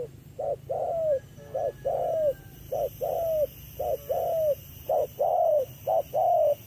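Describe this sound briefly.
Spotted doves cooing over and over, short rounded coos in quick runs with brief gaps between runs.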